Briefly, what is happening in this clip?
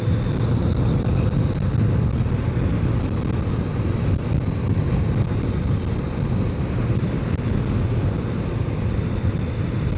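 BMW K1200RS motorcycle at road speed: steady wind rush on the rider's microphone over the inline-four engine's running note.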